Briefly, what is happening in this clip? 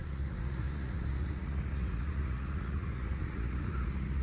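Several motorcycle engines running at low speed and idling as a group of touring motorcycles pulls away one after another, a steady mixed engine rumble with small rises in revs.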